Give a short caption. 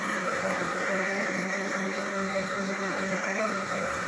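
Craftsman 40V cordless electric lawn mower running under load in tall weeds, its motor and spinning blade giving a steady whine.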